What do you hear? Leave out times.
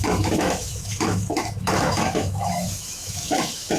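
Spatula stirring thick soya chunk keema in a nonstick pan, with irregular scrapes and knocks against the pan's sides and bottom.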